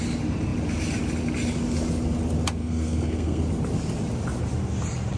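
Steady hum of a supermarket chiller aisle, from the open refrigerated display cases and ventilation, with one sharp click about two seconds in.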